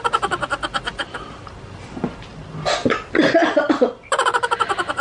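A woman laughing in quick, breathy bursts, with a louder outburst about three seconds in. It is a reaction to a nasal swab being pushed up her nostril for a rapid COVID antigen test.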